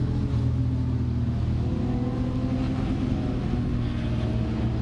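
An engine running steadily: a loud, even low drone whose pitch drifts slowly, with no passing swells.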